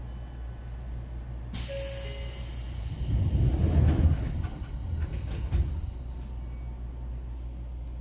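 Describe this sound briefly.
Seibu 2000 series electric train running, heard aboard.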